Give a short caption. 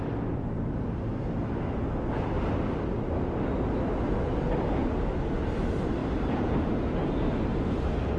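New York City subway train of R68 cars running alongside the platform: a loud, steady rumble of steel wheels on rail, with a few faint brief squeals.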